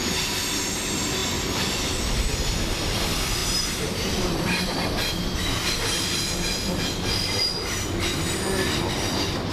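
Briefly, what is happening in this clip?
Norfolk Southern intermodal freight train rolling past, its cars rumbling steadily while the wheels squeal in several high, shifting tones.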